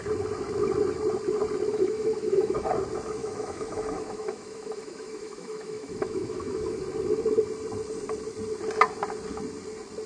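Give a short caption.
Scuba diver's breathing through a regulator, heard underwater.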